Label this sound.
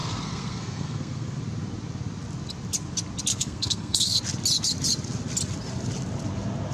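vehicle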